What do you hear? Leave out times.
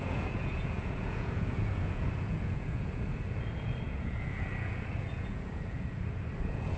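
Motorcycle engine running as the bike moves slowly through dense road traffic, with the hum of surrounding cars.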